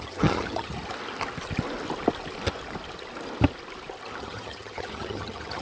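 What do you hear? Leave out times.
Small creek trickling and gurgling over rocks, with frequent short splashes and clicks throughout.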